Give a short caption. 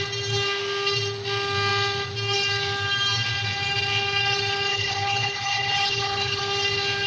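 Multi-spindle CNC wood router carving a relief panel: the spindles whine at one steady pitch over a hiss from the bits cutting the wood that rises and falls.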